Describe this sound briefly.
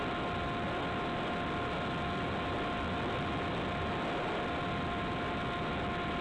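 Radio-controlled model airplane's motor and propeller running steadily in flight, heard up close from a camera mounted on the plane: a steady whine over a loud rush of air.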